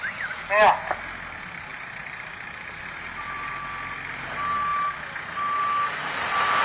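A vehicle's reversing alarm beeps about once a second from about halfway through, signalling a vehicle backing up during a snow recovery. Near the end a rushing vehicle noise grows louder under the beeps.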